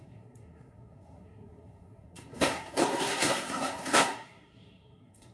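Stainless-steel utensils clattering and rattling in a wire dish rack as a pan is pulled out, a noisy jangle of about two seconds starting near the middle.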